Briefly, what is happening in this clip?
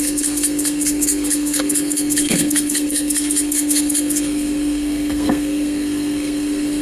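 Salt shaken from a plastic shaker over raw eggs in a bowl.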